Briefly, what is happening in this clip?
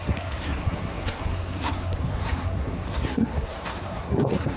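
Footsteps on gravel, with wind on the microphone making a steady low rumble.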